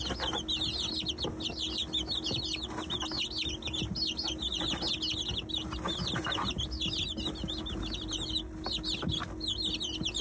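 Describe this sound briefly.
A brooder full of 19-day-old chicks peeping without pause, many high, short chirps overlapping, with scattered ticks of beaks pecking at feed and a steady low hum underneath.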